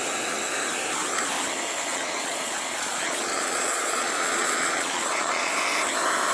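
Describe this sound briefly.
Handheld gas torch burning with a steady hissing roar as it heats a copper outlet port for soft-soldering onto the radiator tank.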